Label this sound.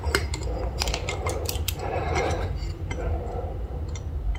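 metal parts handling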